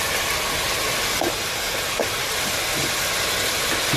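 Oil sizzling steadily in a pan of sautéing onion, garlic, ginger and tomato. A utensil clinks sharply against the pan about a second in, and again under a second later.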